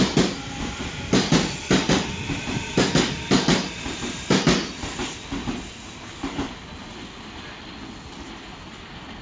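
Meitetsu 9500 series electric train departing, its wheels knocking over rail joints in quick pairs about once a second over a running rumble. The knocks die away about six and a half seconds in as the last car clears.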